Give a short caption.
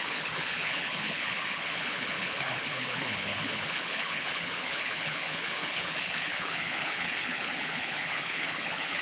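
Steady rushing of water from a small cascade, an even noise with no change.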